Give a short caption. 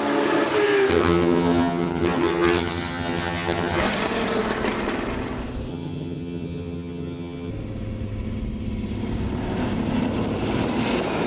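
Porsche 917 racing car's air-cooled flat-twelve engine running hard and passing by, its pitch bending up and down as it revs and goes past, over several cut-together shots.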